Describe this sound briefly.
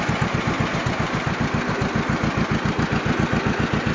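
John Deere Model B's two-cylinder engine running with an even, rapid pulse while the tractor drives in fourth gear.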